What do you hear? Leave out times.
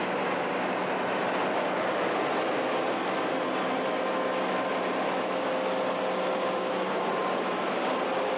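Steady cab noise inside a bus travelling at highway speed: the engine running evenly under road and wind noise, with a constant hum.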